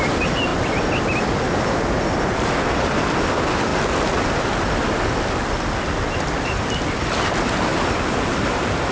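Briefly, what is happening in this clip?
Ocean surf.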